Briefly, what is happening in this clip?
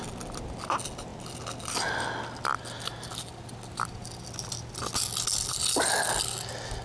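Pliers clicking and scraping against a lure's metal treble hooks while they are worked free of a hooked peacock bass's mouth. Scattered small clicks and rattles.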